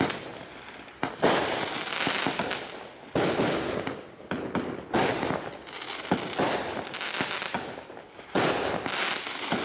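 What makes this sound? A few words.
fireworks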